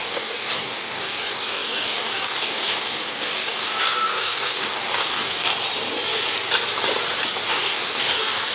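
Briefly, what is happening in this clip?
Outdoor ambience: a steady insect drone, with many small clicks and rustles scattered through it.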